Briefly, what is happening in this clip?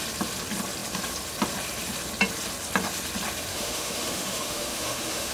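Tomato sauce sizzling steadily in a wok around pieces of fried tofu.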